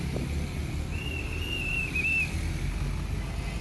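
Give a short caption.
Steady engine and road rumble of a car driving slowly through city traffic, heard from inside the cabin.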